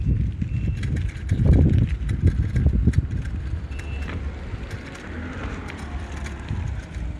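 Footsteps and handling thumps from a phone carried by hand across a dirt yard, over a steady low rumble, with the loudest thumps about one and a half to two and a half seconds in. A short high tone sounds briefly about three and a half seconds in.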